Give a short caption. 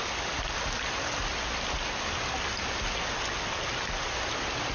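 Steady rain ambience: an even hiss of rain with scattered patters of drops.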